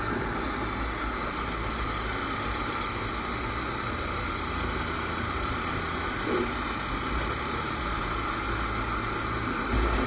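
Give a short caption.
Riding noise on a Honda CBR250R at steady cruising speed: wind rushing over the microphone.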